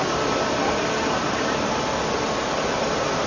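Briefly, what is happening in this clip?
Automatic fabric cutting table running, its gantry cutting head working over the fabric: a steady mechanical hiss and hum with a few faint steady tones.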